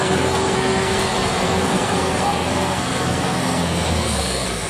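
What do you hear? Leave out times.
Kubota DC105X combine harvester running steadily, its engine and threshing and cleaning machinery giving an even mechanical hum with a constant tone.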